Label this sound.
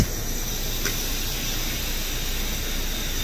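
steam iron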